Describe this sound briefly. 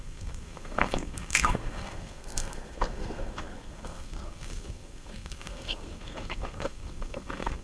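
A person biting into and chewing a mini cheese pizza close to a clip-on microphone, with irregular crisp crunches of the crust between chews.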